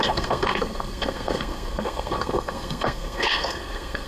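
Small irregular clicks and scrapes of hard plastic as the shell and arm joints of a Sharper Image toy fighting robot are handled and worked apart, with a sharper click about three seconds in.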